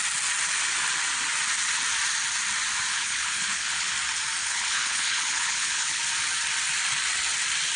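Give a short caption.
N scale model trains running on a two-track oval, a New Haven 0-6-0 steam locomotive and a Pennsylvania RR Keystone Limited. Their small motors and wheels on the rails make a steady high hiss and whir.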